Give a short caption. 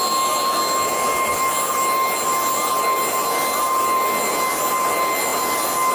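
MOOSOO K17 cordless stick vacuum with its powered roller head running over a carpet rug.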